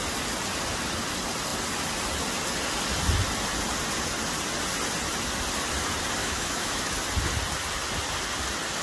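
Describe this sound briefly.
Heavy downpour.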